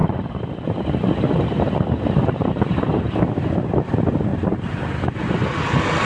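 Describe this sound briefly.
Road and wind noise from a moving vehicle: a steady, loud low rumble with no clear engine note.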